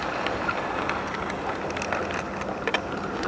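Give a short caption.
Roundhouse Fowler live-steam G-scale locomotive and its freight wagons running by on garden-railway track: a steady steam hiss, with no chuffing because the engine has no chuffer fitted, over the rattle and clicking of small wheels on the rails. The sound grows louder as the train comes up and passes.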